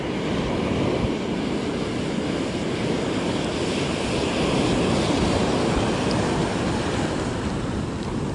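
Ocean surf breaking and washing up a sandy beach, with wind buffeting the microphone: a steady rushing noise.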